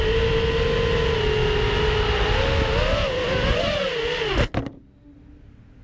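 FPV quadcopter's brushless motors and Ethix S5 propellers whining in flight, the pitch wavering near the end. About four seconds in, a short clatter as the quad hits the wooden stair, and the motors cut out: the battery died.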